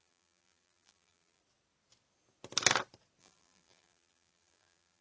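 Plastic-handled scissors clattering briefly on a tabletop as they are put down, once about three seconds in; otherwise near quiet.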